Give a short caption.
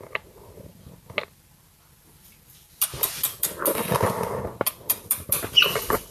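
Pet parrot making a quick run of clicks and scratchy noises.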